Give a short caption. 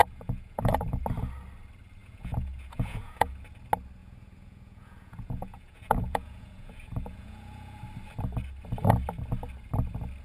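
BMW boxer-twin adventure motorcycle riding slowly over loose rocks: the engine runs at low revs under a constant irregular clatter of knocks and rattles from the tyres, suspension and bike hitting stones.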